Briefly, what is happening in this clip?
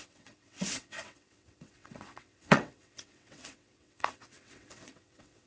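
Maine Coon kittens playing on a hard floor: scattered light knocks, scuffs and rustles at irregular intervals.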